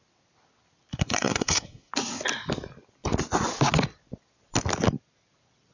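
Handling noise: scraping and rubbing right against the microphone, in four bursts of about a second each from about one to five seconds in, with sharp knocks inside them.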